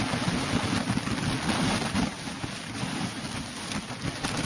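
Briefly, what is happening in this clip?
Steady rush of water pouring down a canyon waterfall into a plunge pool, with wind rumbling on the microphone.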